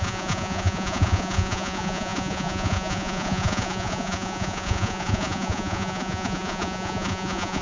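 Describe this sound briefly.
Massey Ferguson 260 tractor's diesel engine running steadily under load, driving a wheat thresher through its PTO shaft. The thresher's drum whirs and rushes as wheat straw is fed into it.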